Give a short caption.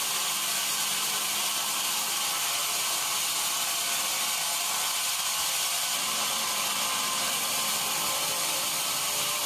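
Large band sawmill blade cutting lengthwise through a big mahogany log as the carriage feeds it, making a steady high hiss with fainter shifting tones beneath.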